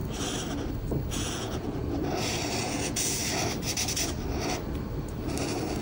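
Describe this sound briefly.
Felt-tip marker strokes on paper: a soft, scratchy rubbing repeated as the marker fills a dark area with gray.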